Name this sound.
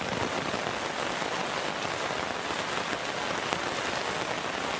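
rain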